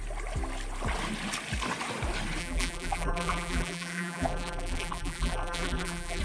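A swimmer's freestyle strokes and kicks splashing through pool water: a steady wash of splashing with soft low thumps about three times a second.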